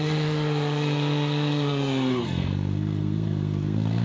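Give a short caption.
Lifted Smart car's small three-cylinder petrol engine held at high, steady revs as it drives through mud.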